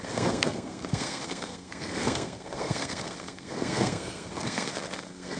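A person doing dumbbell lateral raises. Each rep brings a swell of swishing noise, about one every second and a half.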